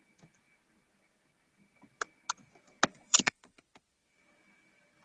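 Computer keyboard typing: a handful of separate keystrokes, bunched between about one and a half and three and a half seconds in.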